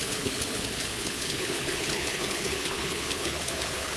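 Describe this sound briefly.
Model trains running on the layout's track: a steady hissing rattle of small metal wheels on rail with a motor whirr underneath.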